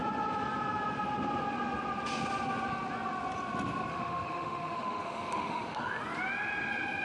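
Fire engine siren, FDNY Engine 273 responding, heard as the truck moves away. Its mechanical wail slides slowly down in pitch, then winds quickly back up about six seconds in, over general street traffic noise.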